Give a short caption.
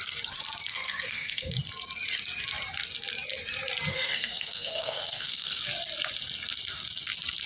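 Fish frying in hot oil in a small clay pot.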